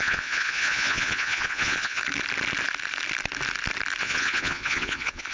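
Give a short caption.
Waterfall: a steady hiss of falling, splashing water.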